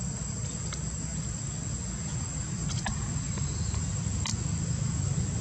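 Insects droning in a steady high tone over a low outdoor rumble, with two sharp clicks about two and a half and four seconds in.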